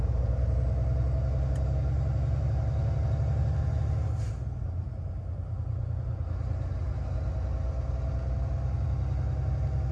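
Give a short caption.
Volvo D12 diesel semi truck under way, heard from inside the cab.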